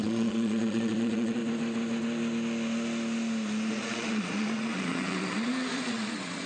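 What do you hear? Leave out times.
John Deere 4430 pulling tractor's diesel engine at full throttle dragging a weight-transfer sled.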